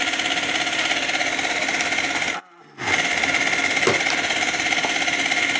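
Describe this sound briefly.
Electric drive motor of an antiskid test set spinning an aircraft wheel-speed DC tach generator at about 1000 RPM: a steady whine with a high tone.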